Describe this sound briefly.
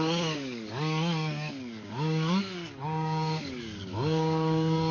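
Losi 5ive-T's 26cc two-stroke gas engine being driven hard: it holds a steady high pitch at full throttle.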